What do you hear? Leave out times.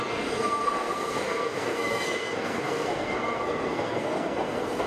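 New York City subway train running on steel rails with a steady rumble, its wheels squealing in several high held tones throughout.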